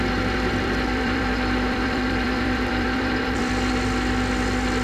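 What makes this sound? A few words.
machine motor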